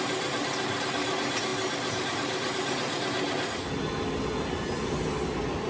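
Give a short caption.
Metal lathe running while its cutting tool faces a large steel disc: a steady machine hum and gear whine with the grinding hiss of the cut. The pitch and mix change abruptly a few times.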